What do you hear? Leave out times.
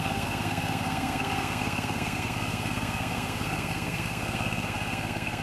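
12-horsepower Saifing single-cylinder diesel engine on a two-wheel power tiller running steadily under load, pulling through a flooded, muddy paddy field on rubber wheels.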